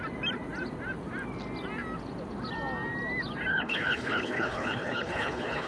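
Birds calling: many short, repeated calls that come thicker from about three and a half seconds in, over a steady background hum.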